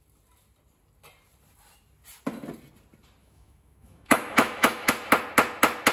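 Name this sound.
hammer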